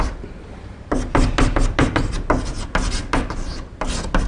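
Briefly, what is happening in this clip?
Chalk writing on a blackboard.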